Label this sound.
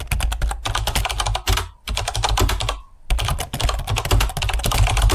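keyboard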